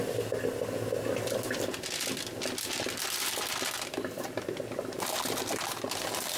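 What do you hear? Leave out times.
Wet, sticky squelching and clicking as hands press and shape a moist ground-pork filling on a soft sweet-potato-starch skin.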